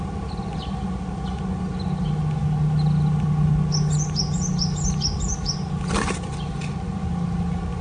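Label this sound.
tit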